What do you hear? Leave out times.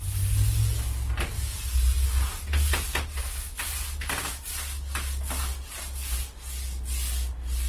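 Small paint roller rolled back and forth over a flat board, laying on a coat of dark grey paint mixed with varnish: a steady run of rubbing strokes.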